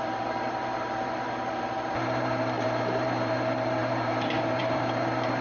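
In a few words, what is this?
hand tools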